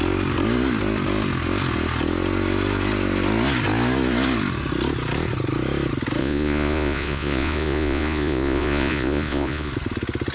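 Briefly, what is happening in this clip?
Dirt bike engine running at low speed on a technical trail, its revs swelling and dropping repeatedly as the throttle is worked.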